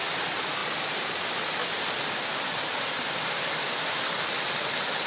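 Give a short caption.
Waterfall splashing down a rock face: a steady rushing hiss of falling water.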